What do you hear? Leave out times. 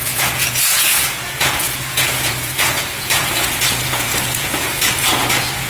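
Small puppies scuffling and eating.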